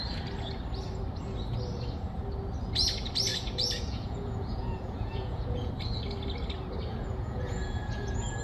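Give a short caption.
Several small birds chirping and singing in short calls and quick runs of notes. Beneath them is a steady low hum of outdoor background noise.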